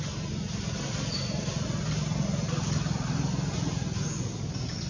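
A steady low mechanical hum under a light hiss, with a few faint, short high chirps about one and a half seconds in and near the end.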